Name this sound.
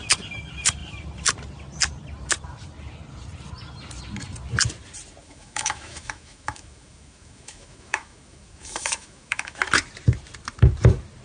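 slime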